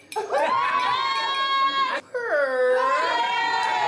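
Dinner guests cheering with two long, high-pitched whoops. The first runs from about half a second in to about two seconds; the second dips in pitch and then rises and holds. A few claps come right at the start.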